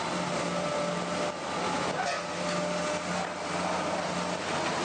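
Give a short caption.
Liebherr 944 C crawler excavator working on demolition rubble: its diesel engine runs steadily under load, with metallic clanking and rattling and a few sharp knocks.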